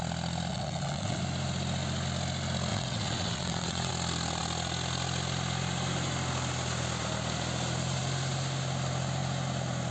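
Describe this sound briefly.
John Deere 4WD tractor's diesel engine running steadily under load while pulling a rotary tiller through flooded paddy mud.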